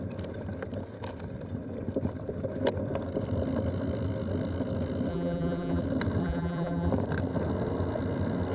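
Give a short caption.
Mountain bike coasting fast down a gravel trail: a steady rush of wind on the action camera's microphone mixed with tyre rumble on loose gravel, with scattered sharp clicks and rattles.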